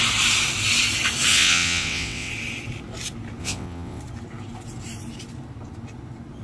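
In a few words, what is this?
paper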